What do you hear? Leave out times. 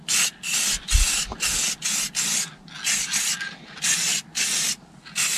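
Aerosol spray paint can spraying in many short hissing bursts separated by brief gaps.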